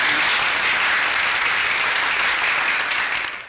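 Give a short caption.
Crowd applauding.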